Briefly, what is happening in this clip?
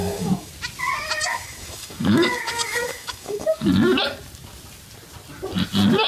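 A doe goat in labour lets out one long, loud bleat as she pushes out a kid still in its birth sac.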